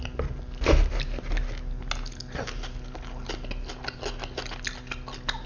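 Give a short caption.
A man chewing and biting into pizza close to the microphone: wet smacking mouth sounds throughout.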